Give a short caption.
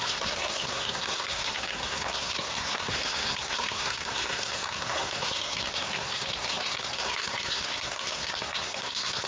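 Masala-coated fish pieces deep-frying in hot oil in a black iron wok.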